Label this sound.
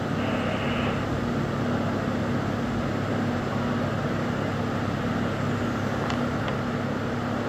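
machinery hum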